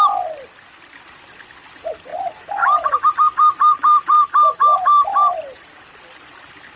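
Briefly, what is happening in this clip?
Local Indonesian zebra dove (perkutut lokal) singing steadily.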